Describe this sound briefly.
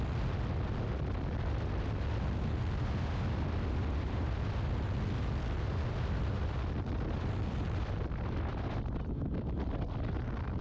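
Steady, heavy wind rush buffeting the microphone of a Honda ADV 150 scooter riding along at speed.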